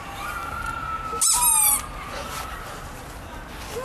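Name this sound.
clown nose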